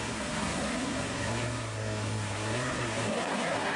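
Rock bouncer buggy's engine running hard under load as it climbs a steep dirt hill, revving higher and louder about three seconds in.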